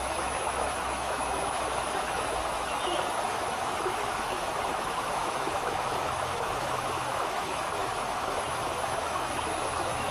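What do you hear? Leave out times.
Small forest stream running steadily, with a thin, steady high-pitched insect drone over it.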